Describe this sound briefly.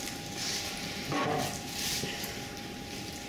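Dry, papery bulb skins rustling and a small knife scraping as a bulb is cleaned by hand, with a few short soft knocks. A faint steady tone sits underneath.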